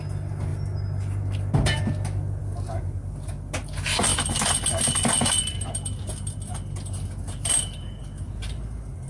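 A sharp click, then about a second and a half of metallic jingling and clinking, then another click, over a steady low hum.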